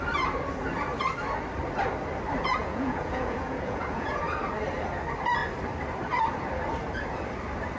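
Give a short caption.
Kone inclined travelator running while being ridden.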